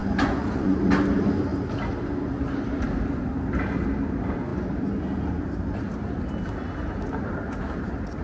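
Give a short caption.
A streetcar passing on street tracks.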